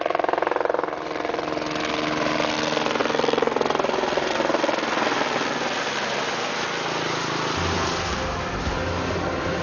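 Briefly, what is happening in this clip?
Police helicopter hovering low nearby: steady rotor and turbine-engine noise.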